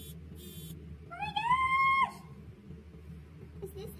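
A person's high-pitched squeal: one long call, starting about a second in, that rises and then holds before cutting off abruptly, after two short very high squeaks at the start.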